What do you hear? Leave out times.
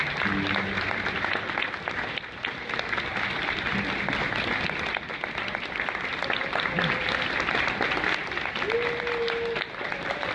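Audience applauding steadily, many hands clapping at once, with a few voices among the clapping.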